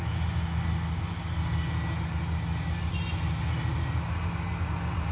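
Steady low drone of an approaching EMD GT-series AC diesel-electric locomotive's engine.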